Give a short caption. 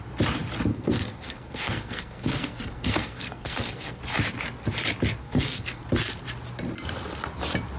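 Hands pressing and kneading slime, with dense crackling and popping. A crunchy foam slime crackles first.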